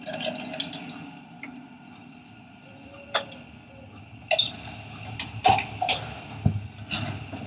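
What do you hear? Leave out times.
Water sloshing, splashing and dripping as tomatoes are swished about in plastic cups and the water poured off, with light clicks and knocks of the plastic cups being handled.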